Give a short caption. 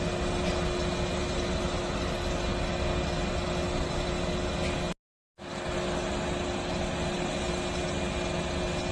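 Steady hum of standing electric trains' equipment, with a few constant tones over a low, uneven rumble.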